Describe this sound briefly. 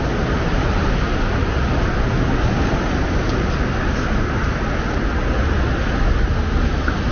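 Downtown street traffic: the steady engine and tyre noise of passing vehicles.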